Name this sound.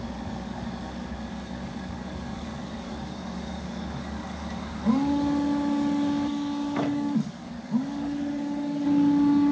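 forklift motor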